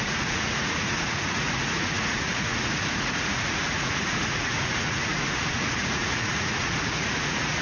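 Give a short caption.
Mountain waterfall cascading over mossy boulders: a steady, even rush of falling and splashing water.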